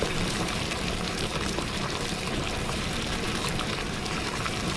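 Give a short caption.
Tapioca pearls boiling in a pot of water at a rolling boil: a steady bubbling hiss full of small pops.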